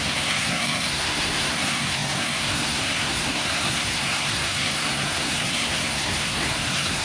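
Waterfall: water cascading over rock ledges into a pool, a steady, hissy rush that doesn't change.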